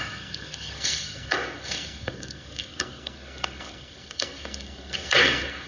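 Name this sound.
slime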